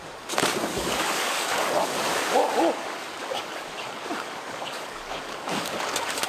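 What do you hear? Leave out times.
Two people wading into a river and swimming hard, splashing loudly through the water, with short rising-and-falling calls over the splashing.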